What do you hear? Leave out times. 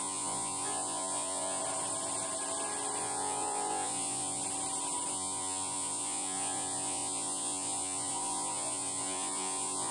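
Puma SMX 3100ST mill-turn centre machining a part under flood coolant: a steady whine of several tones over a hiss of coolant spray.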